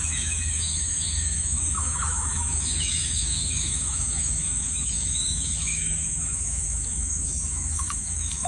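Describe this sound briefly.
Steady high-pitched insect drone, with scattered faint bird chirps and a low steady rumble underneath.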